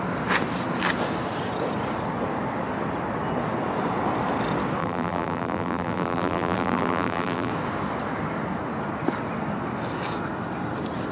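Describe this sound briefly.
A small bird chirping over and over.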